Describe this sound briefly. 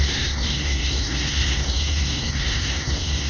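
Aerosol spray can of primer spraying in one long, steady hiss as a coat goes onto small trim pieces.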